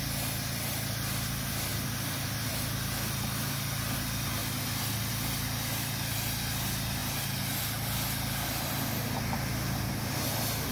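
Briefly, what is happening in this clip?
Steady engine drone of a truck-mounted pressure washer, with the hiss of its high-pressure water jet blasting a concrete bridge barrier.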